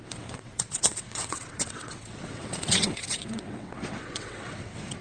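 Half-dollar coins clinking against each other as they are handled and stacked in the hand: a quick run of sharp clicks in the first couple of seconds, a denser clatter about three seconds in, then softer handling.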